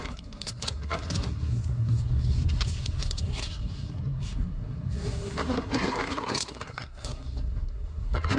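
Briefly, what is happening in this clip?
Hands rummaging in a plastic Igloo cooler, with a run of clatters and scrapes as bottled drinks are dug out.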